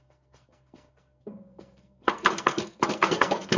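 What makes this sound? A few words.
wrench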